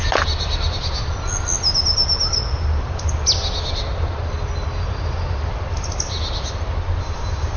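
Forest ambience: small birds chirping and trilling at intervals, including a quick run of descending notes about two seconds in, over a low steady rumble. A single footstep on the gravel track sounds just after the start.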